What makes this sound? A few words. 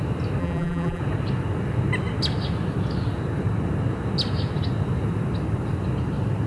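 bird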